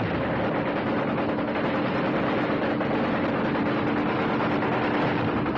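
Riverine assault craft engines running steadily: a continuous engine hum under heavy noise.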